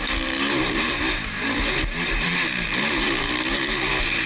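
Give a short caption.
Off-road car's engine revving hard, its pitch rising and falling repeatedly as the driver goes on and off the throttle.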